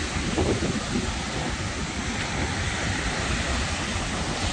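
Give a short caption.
Ocean surf breaking on a sandy beach, a continuous wash of waves that swells louder a few times as breakers come in, with wind buffeting the microphone.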